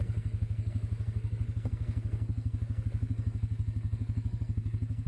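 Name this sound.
ATV engine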